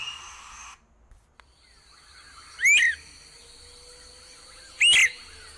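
Great Crested Flycatcher giving its short call: two loud, brief rising whistles about two seconds apart.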